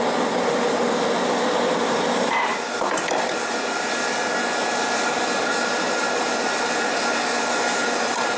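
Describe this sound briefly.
Forge air blower running steadily, forcing air into the coal fire, with a few sharp metal knocks.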